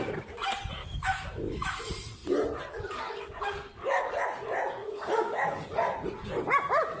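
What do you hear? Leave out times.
Many dogs barking and yipping together in a busy, overlapping chorus.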